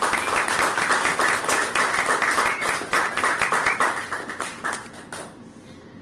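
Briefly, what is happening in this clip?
Small audience clapping.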